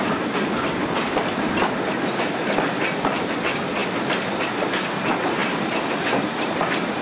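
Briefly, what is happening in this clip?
Train running, heard from an open carriage window: wheels clattering steadily over rail joints.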